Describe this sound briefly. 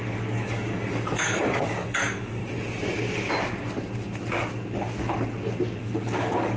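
Scattered light clinks and taps against a large metal cooking pot while rice is worked by hand.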